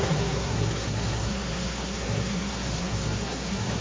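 Room tone: a steady hiss with a low hum underneath, no other sound.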